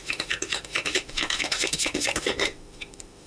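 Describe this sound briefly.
A deck of tarot cards being shuffled by hand, a rapid run of card flicks and clicks.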